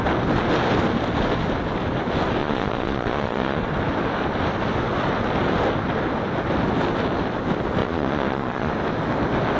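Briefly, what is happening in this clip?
Car driving on a city street, heard from a dashcam inside the cabin.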